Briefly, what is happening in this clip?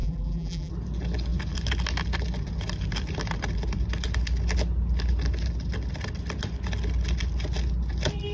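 Hamster busy in its wood-shaving and paper bedding: rapid, irregular small clicks, crackles and rustles over a steady low hum.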